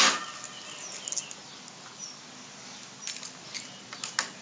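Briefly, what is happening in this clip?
A few sharp clicks and light taps from a cracked eggshell being pulled apart over a ceramic bowl.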